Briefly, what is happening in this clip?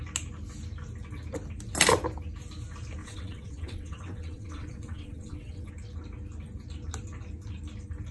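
Hands handling a 4S lithium-ion cell pack and its BMS board: a handful of short, sharp clicks and knocks.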